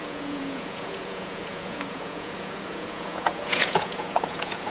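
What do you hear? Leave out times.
Scattered metallic clicks and knocks of an automotive air-conditioning compressor being handled and fitted to the engine from beneath the car.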